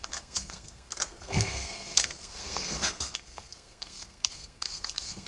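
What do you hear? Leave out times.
Handling noise from fitting a garden hose onto a Gardena-type connector: scattered light clicks, scrapes and rubbing.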